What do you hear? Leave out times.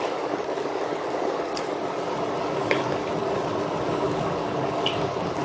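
Kitchen fan running with a steady whir and a constant low hum, with a few faint ticks.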